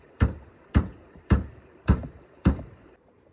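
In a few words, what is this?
hammer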